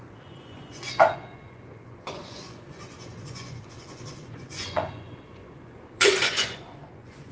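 A metal utensil knocking and clinking against a cooking pan while fried murukku is lifted out of the oil: a few separate sharp clinks, with the loudest, a quick cluster of strikes, near the end.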